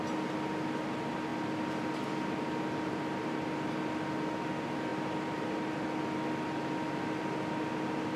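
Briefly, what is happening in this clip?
Fletcher 3100 Series roof bolter's power unit running steadily, a constant hum with a steady whine.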